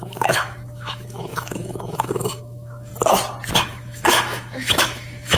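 French bulldog making a series of short, sharp vocal sounds at a cat, the loudest few coming about three to five seconds in, over a steady low hum.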